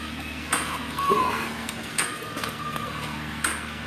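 A short, sharp, high-pitched ping repeating evenly about every second and a half, three times, over a background murmur of people's voices.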